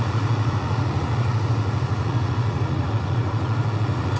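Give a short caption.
Steady low mechanical hum of industrial machinery, with a few faint steady whines above it and a faint regular pulse, unchanging throughout.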